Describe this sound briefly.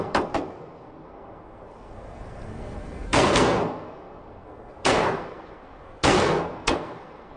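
Semi-automatic pistol shots fired at irregular intervals, about twenty in all, some in quick pairs, each with a long echo off the walls of an indoor range.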